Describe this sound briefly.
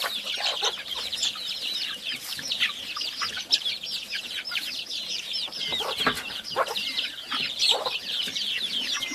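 Chickens calling: many short high peeps overlapping without a break, with a few lower clucks here and there.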